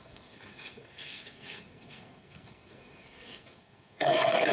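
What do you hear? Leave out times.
A watercolour brush knocking and swishing in glass water jars and ceramic paint pots: separate clinks and splashy swirls.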